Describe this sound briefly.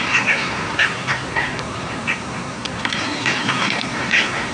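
Birds calling.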